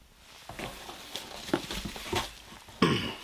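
Rustling and a few light clicks and taps as cardboard and paper packaging and the items inside are handled.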